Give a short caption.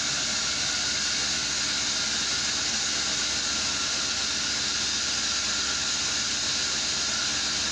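Large sawmill log band saw running steadily, its blade cutting lengthwise through a big pine log as the carriage carries it along the rails: a loud, even hiss and rumble.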